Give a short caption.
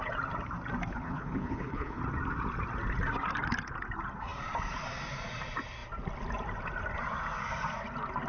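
Scuba regulator breathing heard underwater: the continuous bubbling rush of exhaled air, with a few short hissing breaths through the regulator.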